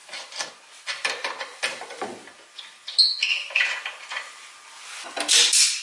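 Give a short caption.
Old nails being twisted and worked out of a wooden chair rail with locking pliers.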